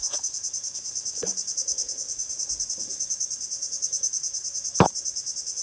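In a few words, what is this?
insects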